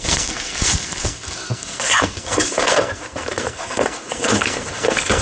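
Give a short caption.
Irregular rustling and crinkling of a clear plastic bag wrapped around a carry case, with a cardboard box being handled and set down.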